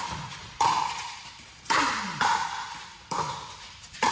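Pickleball rally: about six sharp, echoing pops of paddles striking the hollow plastic ball, coming irregularly every half second to a second.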